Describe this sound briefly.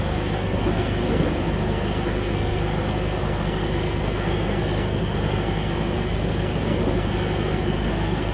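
Steady hum of running fans filling a training hall.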